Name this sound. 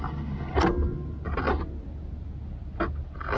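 palette knife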